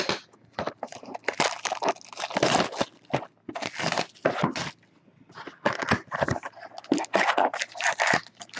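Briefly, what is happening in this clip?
Foil wrappers of Panini Unparalleled football card packs being torn open and crumpled, crackling in three long bunches with short pauses between.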